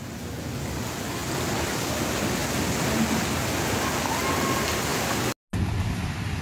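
Steady rushing noise of heavy rain and running floodwater on a street. It cuts out for an instant about five and a half seconds in, then carries on with more low rumble.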